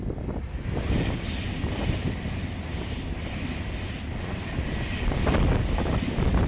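Class 390 Pendolino electric train passing: a rushing noise of wheels on rail and air that builds about half a second in and holds until near the end, over wind buffeting the microphone.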